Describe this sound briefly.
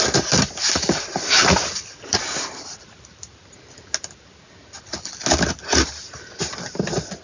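Scissors blade slitting the packing tape along the seams of a cardboard box: scratchy tearing and scraping in irregular strokes.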